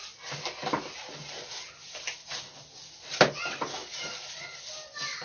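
Hands kneading a raw minced-meat köfte mixture in a plastic tub: irregular wet squishing and slapping, with one sharper knock about three and a half seconds in.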